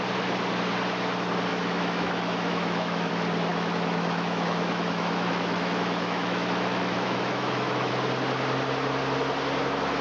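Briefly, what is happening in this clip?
Nissan Patrol's engine pulling under load as the vehicle wades through deep floodwater.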